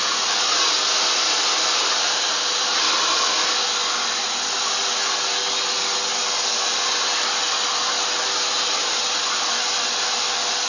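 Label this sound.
vacuum cleaner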